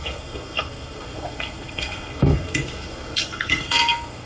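Metal fork knocking and clinking against a glass baking dish while stirring and twirling noodles. There is a loud low thump about halfway through and a quick run of ringing clinks a little later.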